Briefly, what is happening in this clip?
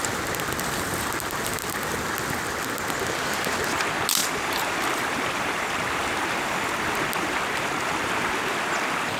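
Steady rush of a river running over rocks, with scattered crackles from a small campfire of dry grass and twigs catching.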